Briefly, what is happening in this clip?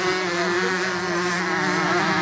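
Several off-road motorcycle engines racing on a sand course, revving with pitch rising and falling as the riders work the throttle.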